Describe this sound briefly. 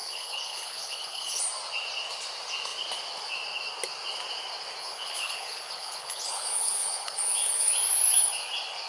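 Forest ambience.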